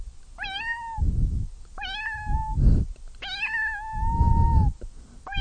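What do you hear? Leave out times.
A cat meowing repeatedly.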